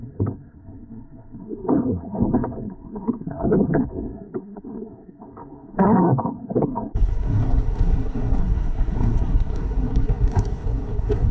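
Muffled underwater sound from a Water Wolf line-towed fishing camera being pulled through the water behind a muskie lure, with irregular dull knocks and thuds. About seven seconds in it switches to steady wind and water noise with a low rumble, heard from the boat above water.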